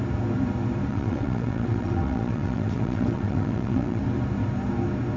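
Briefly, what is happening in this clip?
Steady low machine hum with a rushing noise, like an equipment or ventilation fan.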